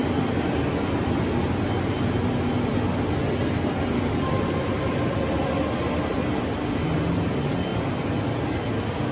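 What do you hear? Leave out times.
Steady hum and rush of a factory hall: ventilation and running machinery, with a few faint steady tones and no distinct knocks or events.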